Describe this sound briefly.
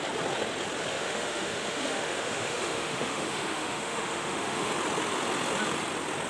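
Steady rush of a fast-flowing, flood-swollen river.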